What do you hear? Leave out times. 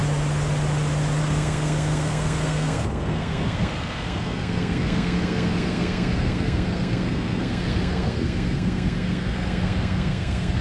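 A fishing boat's outboard motor running at speed with water rushing and splashing along the hull.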